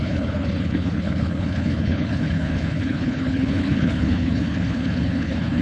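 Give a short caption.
Harley-Davidson Breakout 117's Milwaukee-Eight 117 V-twin engine running through Vance & Hines Eliminator 300 slip-on mufflers. It runs steadily, and the engine speed shifts slightly now and then.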